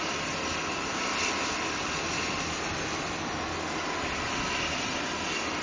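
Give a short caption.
Heavy demolition machinery running steadily: a low engine drone with a faint whine over it.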